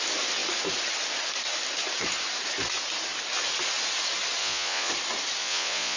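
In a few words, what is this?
bamboo floor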